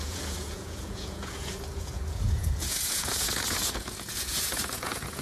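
A plastic carrier bag crinkling loudly as potatoes and pointed gourds are tipped out of it onto a woven bamboo winnowing tray, the vegetables knocking onto the bamboo, starting about two and a half seconds in. Before that, a low steady hum.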